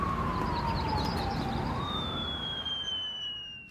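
A siren wailing over a steady hiss of street noise. Its pitch slides down for nearly two seconds, then climbs again, while a thinner high tone glides slowly down. Everything fades out near the end.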